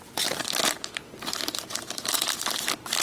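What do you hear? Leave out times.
A few light clicks.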